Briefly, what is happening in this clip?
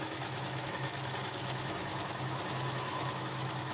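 Electric household sewing machine running at a steady speed, stitching a seam through fabric with a rapid, even stitch rhythm.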